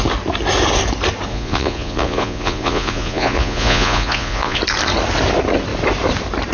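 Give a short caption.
People eating stew close to the microphone: slurping broth and chewing, with many short sharp clicks scattered throughout.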